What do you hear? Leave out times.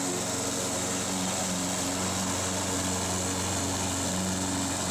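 Craftsman walk-behind gas lawn mower running steadily as it is pushed through long grass, about 10 inches tall in places, cutting without clogging.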